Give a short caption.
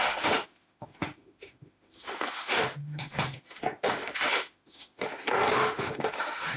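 A cardboard hobby box of 2016-17 Upper Deck SP Authentic hockey cards being torn open by hand, with the packs pulled out and scraps tossed into a plastic bin. The rustling, crackling and tearing come in irregular bursts, with a few sharper crackles among them.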